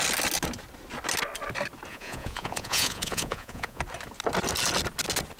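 Hand ratchet with a 7mm socket backing out the screws that hold the factory display: faint, irregular clicks and short scrapes of metal tool on screws and dash trim.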